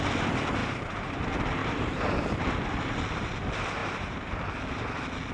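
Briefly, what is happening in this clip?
Engine of the vehicle carrying the camera running hard along a dirt track.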